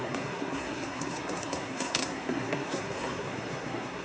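A roll of masking tape handled while binding foam flowers together: a click at the start, two short crackling tears of tape about two seconds in, then a few light taps as the roll is put down on the table.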